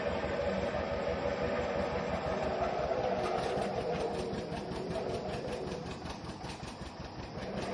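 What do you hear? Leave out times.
John Deere 720 two-cylinder diesel tractor engine running with a steady, even putt.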